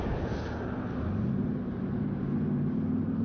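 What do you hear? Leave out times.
An engine running steadily.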